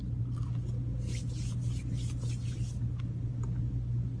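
Closed-mouth chewing of a bite of stuffed pastry pocket, with a cluster of crackly mouth and crust sounds in the middle. A steady low hum runs underneath.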